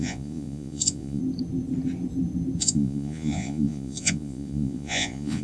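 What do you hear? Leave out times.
Computer mouse clicks at irregular intervals, some in quick runs of two or three, over a faint steady low hum.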